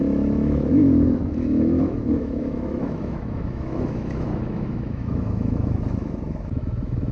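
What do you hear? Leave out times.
Single-cylinder four-stroke dirt bike engine running while riding, its revs rising and falling with the throttle.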